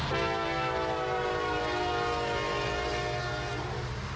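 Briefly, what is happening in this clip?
A Norfolk Southern freight train passing close by, led by an EMD SD70ACe diesel locomotive. The air horn sounds in three blasts, and the last, long blast drops in pitch as the locomotive goes by, over the drone of the diesel engines.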